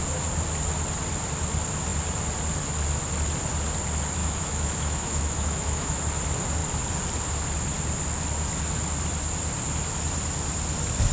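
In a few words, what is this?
insects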